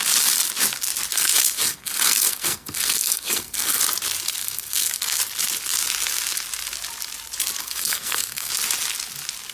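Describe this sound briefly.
Crunchy slime packed with foam beads being stretched and squeezed by hand, the beads giving a dense crackle that comes in waves as the slime is worked.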